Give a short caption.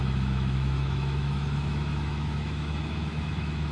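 Kubota tractor's diesel engine running steadily as it pulls a rotary tiller through a flooded, muddy field.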